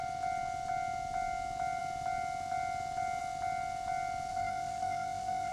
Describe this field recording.
in the railroad crossing, Cicada cry, Traffic sound, The train runs through, Zoom H6 XY